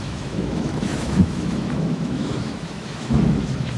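Steady rain with a low rumble of thunder, a storm ambience without speech.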